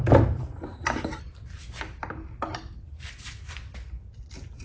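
Steel pry bars clicking and scraping against a Dana 44 differential carrier and housing as the carrier is levered loose. A series of short metallic knocks and scrapes, loudest at the very start, fainter after about three seconds.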